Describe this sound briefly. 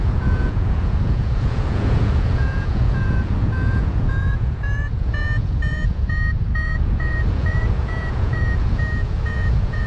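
Paragliding variometer beeping in a quick, steady run of short tones.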